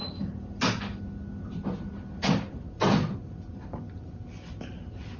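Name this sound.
thump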